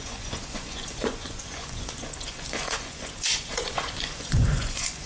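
Close-miked eating sounds from spicy Korean fried chicken and chicken feet being chewed and sucked off the bone: scattered small wet clicks and smacks. A brief low thud comes near the end.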